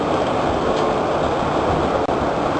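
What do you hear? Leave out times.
Model diesel locomotive running along the layout track, a steady, even running noise with no breaks.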